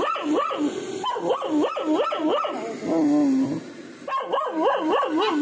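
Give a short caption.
A puppy crying.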